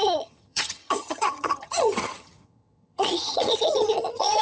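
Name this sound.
baby laughter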